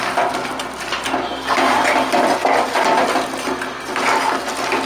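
A hand squishing and kneading thick, wet bonda batter of shredded cabbage and onion with gram flour in a steel bowl: irregular wet squelches of varying strength, the loudest a couple of seconds in.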